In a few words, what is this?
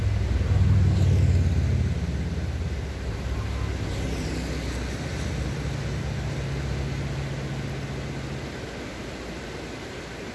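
vehicle engine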